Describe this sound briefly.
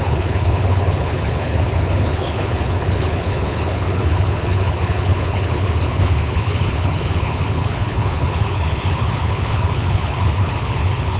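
AHK-class diesel-electric locomotive running with a steady low rumble that does not rise or fall.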